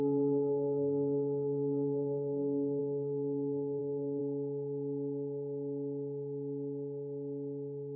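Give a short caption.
Hand-forged 26.7 cm singing bowl with a 137 Hz (C#) fundamental, ringing with several overtones and a slow wavering beat as it slowly dies away.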